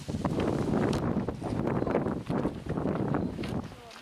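Wind buffeting the camera microphone in uneven gusts, with a few sharp knocks and rustles from the handheld camera on the move.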